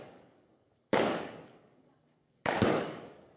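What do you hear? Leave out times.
Fireworks fired shot after shot from the ground.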